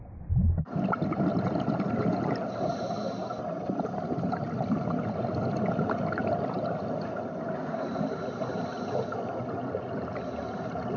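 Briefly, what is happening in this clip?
Underwater sound of scuba divers breathing through their regulators: a steady bubbling, gurgling wash of exhaled bubbles with scattered clicks.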